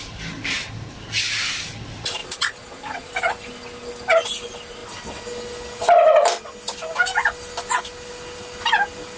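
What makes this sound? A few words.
animal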